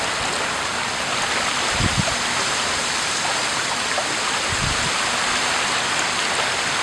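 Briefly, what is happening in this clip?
Small waves washing steadily against the shore, an even wash of water.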